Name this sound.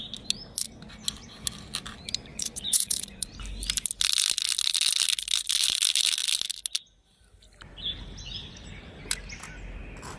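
beads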